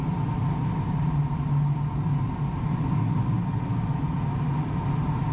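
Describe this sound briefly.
Steady rush of air and a low drone heard inside a sailplane's cockpit while it is towed aloft behind a tow plane.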